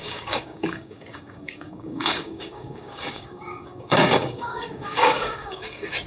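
Close-up eating sounds of chaat: wet chewing, with small clicks of spoons on plates. About four seconds in comes the loudest sound, a sudden slurp as yogurt and chutney are drunk off a tilted paper plate.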